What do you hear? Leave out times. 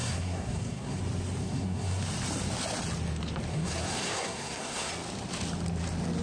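Plastic bags, plastic film and cardboard rustling and crinkling in irregular bursts as someone rummages through a dumpster.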